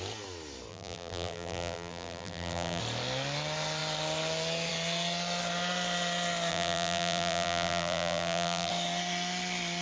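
STIHL chainsaw engine revving unevenly at low speed for about three seconds, then rising to steady full throttle as it cuts through old wooden deck boards. Its pitch dips briefly near the end.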